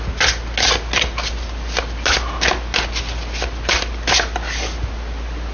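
A deck of tarot cards shuffled by hand: a run of short, sharp card slaps at an uneven pace of about two or three a second, stopping shortly before the end.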